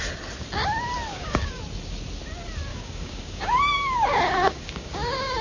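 Newborn kittens mewing faintly: a few thin, high, arched cries, the loudest and longest about three and a half seconds in.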